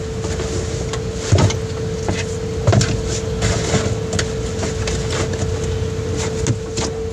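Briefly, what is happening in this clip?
Wiping and handling things on a truck's dashboard inside the cab: a few knocks and light taps and rubbing over a steady hum.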